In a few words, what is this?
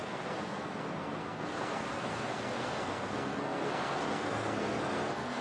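tram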